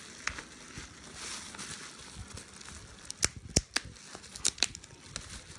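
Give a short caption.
Plastic bubble wrap crinkling and rustling as it is handled and pulled off a cardboard box.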